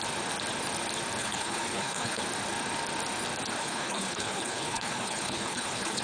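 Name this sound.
ferret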